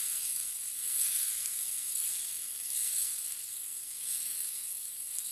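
Potato curry, just thinned with a cup of water, sizzling in a frying pan as it heats toward the boil: a steady hiss that slowly fades.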